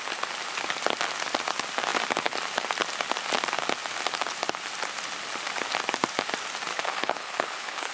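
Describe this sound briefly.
Steady rain falling, with many individual drops hitting close by.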